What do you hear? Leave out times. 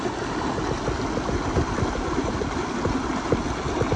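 Rocky stream rushing over boulders in small cascades: a steady hiss of water with many quick splashes and gurgles.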